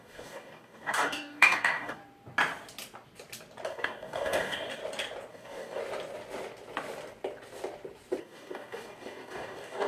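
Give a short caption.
Irregular light clinks and knocks of kitchen utensils against a mixing bowl as raisins are added.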